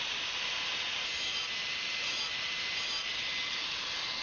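Small angle grinder running at full speed with a steady whine, its grinding disc grinding down the tip of a steel bolt to a point.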